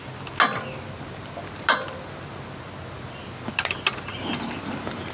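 Sharp metallic clicks from a 3/8-inch ratchet and socket on a transmission drain plug as the plug is tightened down. There is one click about half a second in, another near two seconds, and a short cluster of clicks near four seconds.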